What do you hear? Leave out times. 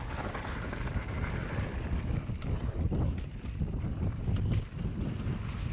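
Mountain bike descending a gravel dirt trail: wind buffeting the chest-mounted action camera's microphone, with the tyres rolling over gravel and scattered short clicks and rattles from the bike.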